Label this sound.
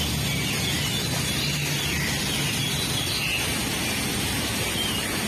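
ambience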